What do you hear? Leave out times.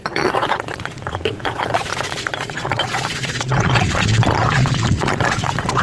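Steel wool scrubbing a wet plastic bottle with splashing water, in many quick scrapes and crinkles: the oily outside of the bottle is being rinsed clean before soaping.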